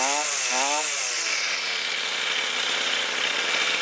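Two-stroke engine of a Toro string trimmer revved in quick throttle blips, about two a second, its pitch rising and falling with each. About a second in it drops back to a steady idle.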